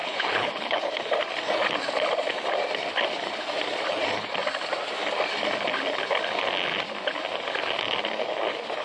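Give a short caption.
Plarail battery-powered toy train running along plastic track: the small electric motor and gearbox whir steadily while the wheels rattle on the plastic rails, with frequent small clicks.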